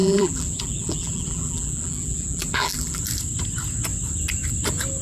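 Insects buzzing in a steady high-pitched drone, with scattered faint clicks. Right at the start a woman gives a short hummed "mmm" while chewing.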